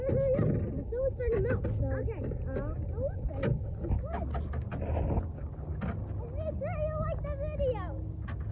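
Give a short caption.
Children's voices calling and shouting.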